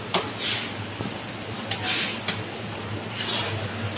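Plastic body panels of a Hindware i-fold air cooler being handled and pressed into place: a few sharp clicks and short scraping rushes, over a low steady hum.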